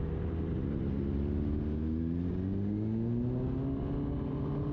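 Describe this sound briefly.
Kawasaki Ninja ZX-10R's inline-four engine heard from the rider's seat, its revs rising and falling as it accelerates and changes gear.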